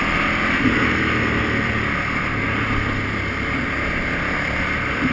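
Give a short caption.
KTM 990 Adventure's V-twin engine running under way over a dirt track, mixed with wind noise on the microphone.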